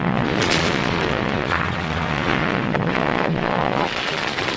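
Battle sound of artillery fire and explosions, a dense continuous din with a few sharper blasts standing out, the first about half a second in.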